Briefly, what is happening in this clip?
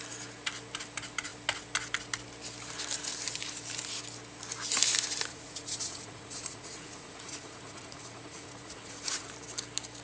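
Paintbrush brushing gel medium onto paper: soft scratchy strokes in irregular runs, with light rustling of thin rice paper as it is pressed down, over a steady low hum.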